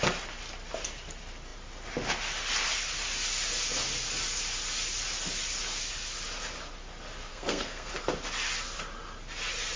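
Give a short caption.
Paper towel wiped and rubbed across the face of a granite-tile surface plate, a rough hissing scrub, cleaning off greasy silicon-carbide lapping compound with paint thinner.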